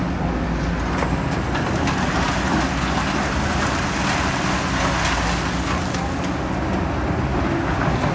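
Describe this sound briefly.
Kobelco hydraulic excavator's diesel engine running steadily while it loads sand and stones into a dump truck.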